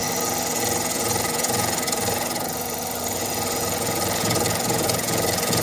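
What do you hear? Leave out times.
Wood lathe motor running while a bowl gouge cuts into a spinning ambrosia maple bowl blank, a steady hum under a continuous scraping, shaving sound.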